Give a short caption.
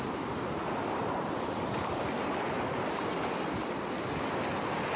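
Ocean surf: waves breaking and washing up a beach.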